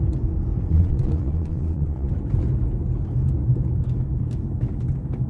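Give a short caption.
Car being driven along a road: a steady low rumble of engine and tyres, heard from inside the car.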